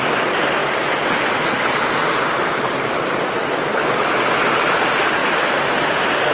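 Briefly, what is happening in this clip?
Ocean surf breaking and washing over rocks: a steady rush of water with no distinct strokes.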